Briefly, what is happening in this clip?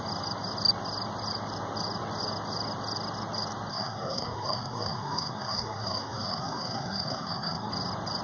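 Crickets chirping in a steady, evenly repeated high-pitched rhythm, over a faint low hum.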